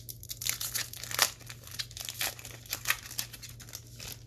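Foil wrapper of a baseball card pack being torn open and crinkled, a run of sharp crackles that is loudest about one and a half seconds in and dies away near the end.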